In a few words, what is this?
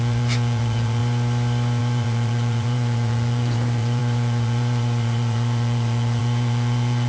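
mains hum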